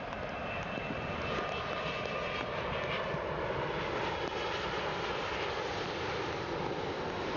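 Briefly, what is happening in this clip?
Boeing 787 airliner on final approach with landing gear down, its jet engine noise steady and growing slightly louder as it passes close.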